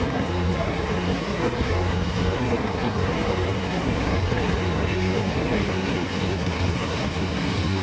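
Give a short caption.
Diesel-hauled freight train running past, with a steady low engine drone under the continuous rumble of the wagons on the rails.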